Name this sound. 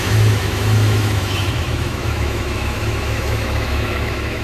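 motorcycle engine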